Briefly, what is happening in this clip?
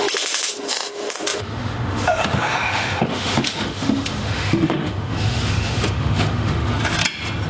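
Metal knocking and clinking against an old sewing machine used as an anvil: separate sharp strikes, some in quick groups.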